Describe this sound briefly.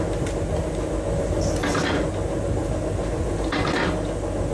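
Hand-operated brass-tag bending press striking again and again.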